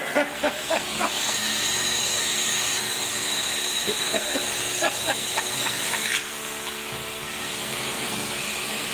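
Power tool motor running with a high steady whine that starts about a second in and cuts off suddenly about five seconds later, over a steady low hum.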